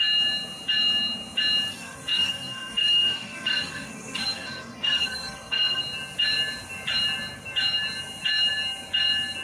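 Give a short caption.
Tri-Rail BL36PH diesel locomotive arriving at a station platform.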